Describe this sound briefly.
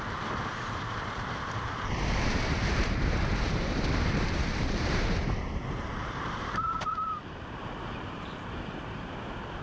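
Wind rushing over the microphone during a tandem paraglider flight.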